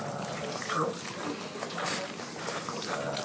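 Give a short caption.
A cat and a pug biting and chewing kernels off an ear of corn on the cob: scattered short wet clicks of teeth and mouths on the cob.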